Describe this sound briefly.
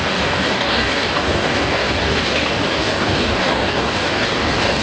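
Covered hopper cars of a freight train rolling past: the steady noise of steel wheels running on the rails.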